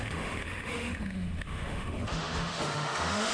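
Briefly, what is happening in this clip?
Rear-wheel-drive Subaru Impreza drift car: the engine revs up and down while the tyres squeal and skid.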